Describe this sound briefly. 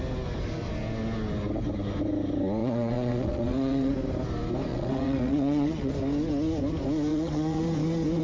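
Motocross dirt bike engine heard from on board, revving up and dropping back again and again as the rider accelerates, shifts gear and shuts off for corners, with a rushing noise over it.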